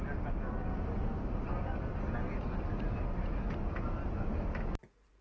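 Loud engine and road rumble inside a bus cab cruising along a highway, cutting off abruptly near the end.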